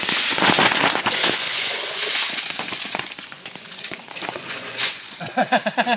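Loud rustling and crackling of a date bunch in a net bag being lowered on a rope, brushing through the palm fronds and down the trunk, with a sharp knock about four and a half seconds in. Near the end a man calls out briefly.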